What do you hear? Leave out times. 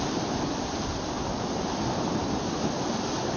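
Rough sea surf washing in and breaking against rocks: a constant rushing.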